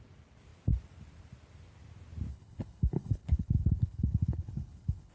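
Handling noise on the recording device: dull low thumps, one about half a second in, a quick irregular cluster from about two and a half to four and a half seconds in, and one more near the end.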